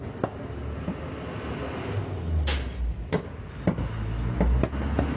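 Butcher's cleaver chopping goat meat on a wooden stump block: a series of sharp, irregularly spaced knocks. A steady low rumble runs underneath.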